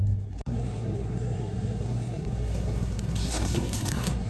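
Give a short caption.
Shopping cart rolling across a store floor: a steady low rumble.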